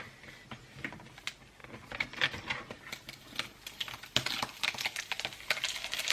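Paper and card rustling and crackling as sheets are handled and flipped on a table, with many short, irregular clicks.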